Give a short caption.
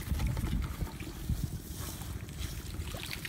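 Legs and hands moving through shallow, muddy paddy water: soft sloshing with scattered small splashes and drips, over a low rumble.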